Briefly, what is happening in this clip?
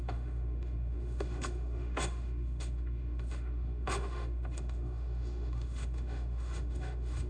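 Chef's knife chopping cooked chicken breast into chunks on a plastic cutting mat: a run of irregular knife strokes tapping the board, with a few louder knocks, over a steady low hum.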